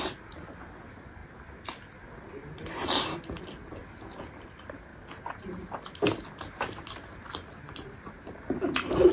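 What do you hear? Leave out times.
Close-miked eating: biting and chewing of fried omelette and noodles.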